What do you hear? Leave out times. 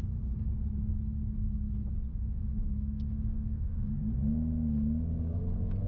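2021 Subaru WRX's turbocharged flat-four engine heard from inside the cabin over steady road rumble, pulling through the gears.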